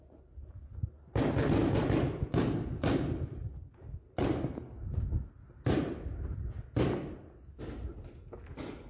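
Paintball markers firing: a quick burst of several shots about a second in, then single shots about a second apart, growing fainter near the end. Each shot echoes off the walls of a large empty brick hall.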